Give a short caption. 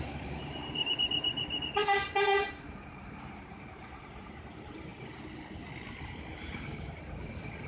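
Street traffic with heavy vehicles running, broken by short high-pitched horn beeps a few times.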